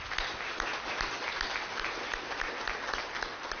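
Audience applauding, with one set of claps close to the microphone standing out at about three a second.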